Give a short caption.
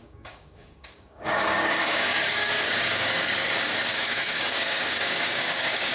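A few light knocks of handling.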